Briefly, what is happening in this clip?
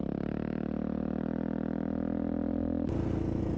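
Yamaha Raptor 700 sport quad's single-cylinder four-stroke engine running and revving up and down while ridden over a rough dirt trail, with clatter and knocks from stones and the chassis.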